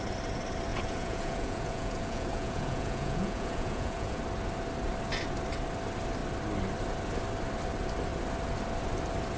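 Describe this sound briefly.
Steady room noise with a constant low hum running under it, broken by a few short, sharp clicks.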